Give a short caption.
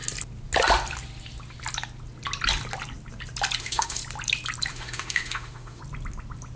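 Water poured from a glass jug into a hammered copper pot of sugar, splashing, with one sharp knock just after the pour. Trickling and dripping follow, over a steady low hum.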